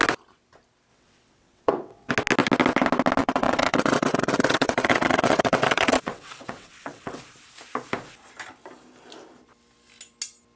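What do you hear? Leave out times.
A hammer striking sheet metal laid over a plywood board, in runs of quick blows. Between the runs are longer stretches of rasping, crinkling noise from the sheet metal being handled and cut.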